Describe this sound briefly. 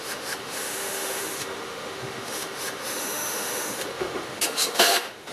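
Woodworking tools working wood in a series of short clips that change abruptly.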